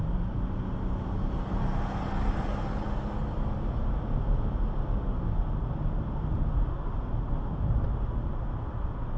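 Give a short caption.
Car driving at speed, heard inside the cabin: steady road and tyre noise under a low engine hum.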